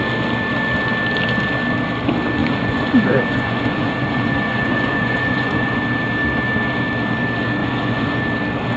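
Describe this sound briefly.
Loose-fill cellulose insulation blowing out of an insulation blower's corrugated hose: a steady rush of air and fiber with a constant high-pitched tone running through it.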